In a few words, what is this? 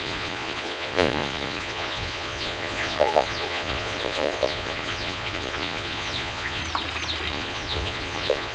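rooster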